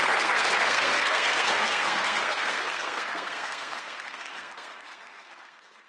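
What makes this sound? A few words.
audience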